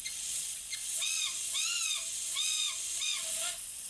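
Iwata CMC Plus Micron airbrush hissing as it sprays. Over it, from about a second in, come four short whistle-like squeaks, each rising then falling in pitch, from an unidentified source.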